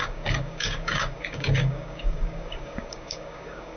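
Computer keyboard keystrokes as code is entered into an editor: a handful of key clicks in the first two seconds, then two more about three seconds in.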